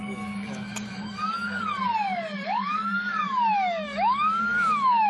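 Ambulance siren wailing, starting about a second in: each cycle rises quickly and slides down slowly, about once every second and a half. A steady low hum runs underneath.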